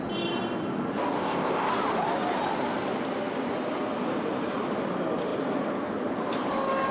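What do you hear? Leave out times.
Car assembly-line machinery noise: a steady mechanical din with short high-pitched whines coming and going and occasional knocks, with faint voices.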